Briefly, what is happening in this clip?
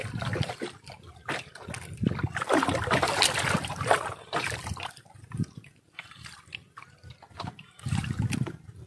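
Wind gusting unevenly on the microphone and water sloshing against the hull of a small outrigger boat on choppy sea.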